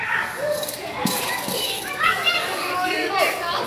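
Young children's voices, chattering and calling out as they play.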